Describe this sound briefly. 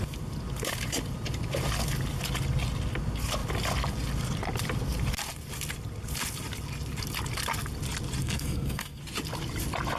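A hoe blade chopping and scraping into wet mud, with irregular sharp strikes and the slosh and squelch of waterlogged soil, over a steady low rumble.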